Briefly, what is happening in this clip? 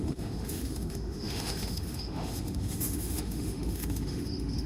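Insect chirping.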